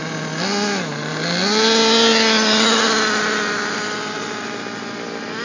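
Radio-controlled car's motor running with a buzzing whine that rises in pitch briefly about half a second in, then again for a longer stretch from about one and a half seconds in, with a rushing hiss at its loudest, before settling back lower near the end.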